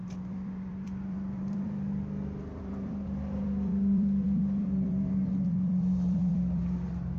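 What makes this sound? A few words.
truck engine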